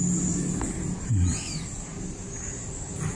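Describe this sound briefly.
Steady high-pitched insect chorus in forest, with a few short knocks scattered through it.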